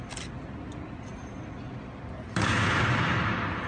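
A single loud strike from the honor guards' drill about two and a half seconds in, ringing out in a long echo through the marble hall that fades over about a second and a half.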